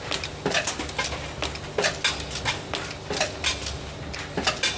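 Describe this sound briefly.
Automatic bolt-making machine running: a steady mechanical hum under rapid, irregular metallic clinking and clatter as steel bolt blanks run down the feed rail and through the dies.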